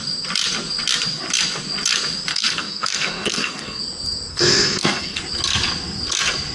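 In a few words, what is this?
ratchet wrench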